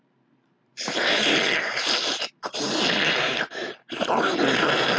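A person making loud, harsh vocal noises into the microphone, imitating a creature gobbling food: three long bursts starting about a second in, with short breaks between them.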